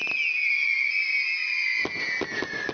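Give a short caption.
A 100-shot 30 mm fireworks cake firing.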